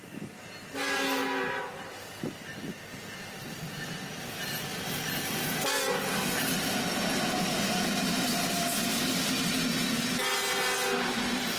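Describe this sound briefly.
Horn of BNSF SD70ACe locomotive 9215 sounding three blasts as the coal train approaches.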